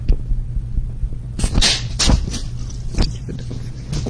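A handful of sharp knocks and clunks from objects being handled on a table, the loudest a little under two seconds in and another just after three seconds, over a low steady hum.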